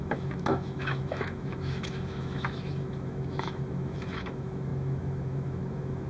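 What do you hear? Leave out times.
Light clicks and taps of hands handling small tools, wires and plastic model parts.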